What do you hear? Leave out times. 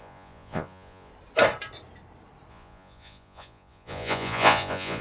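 Clay roof tiles clinking and knocking against each other as they are lifted off the battens and set aside.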